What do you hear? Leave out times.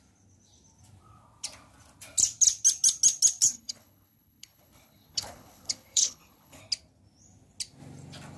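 Velvet-fronted nuthatch calling.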